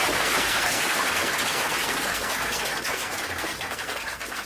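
Audience applauding, the clapping slowly dying away towards the end.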